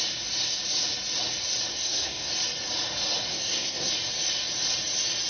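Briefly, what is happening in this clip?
Oxyacetylene torch burning with a steady hiss.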